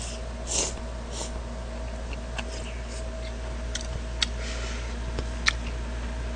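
Slurping and chewing jjamppong noodles: a few short slurps in the first second and a half, then sharp clicks of chopsticks against the soup bowl as more noodles are picked up, the loudest click near the end followed by a brief slurp or stir.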